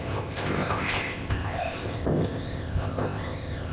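Eraser being wiped across a board to clear the writing: soft rubbing with a few high squeaks that rise and fall in pitch, and one short knock a little past halfway.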